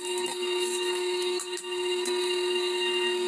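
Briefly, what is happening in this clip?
Scattered sharp clicks and small knocks of Märklin model railway track sections being unclipped and handled, over a steady electrical hum.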